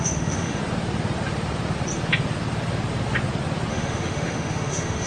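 Short, very high-pitched animal chirps, mostly in pairs, with two lower chirps midway. They sound over a steady low hum of outdoor ambience.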